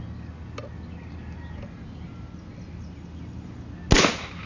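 Brocock Atomic XR air pistol's two-stage trigger, pulled with a trigger-pull gauge, breaking near the end: one sharp crack as the sear releases and the hammer falls, ringing off over about half a second. A faint click comes about a second in.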